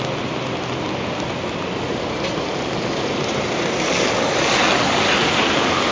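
Steady hiss of rain on a wet street, growing a little louder about four seconds in.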